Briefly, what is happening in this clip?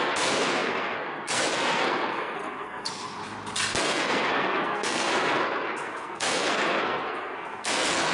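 M16-series rifle firing.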